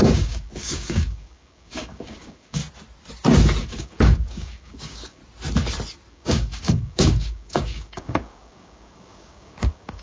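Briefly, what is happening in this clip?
Things being picked up and set down on a wooden desk while tidying: a string of separate thunks and knocks with quiet gaps between.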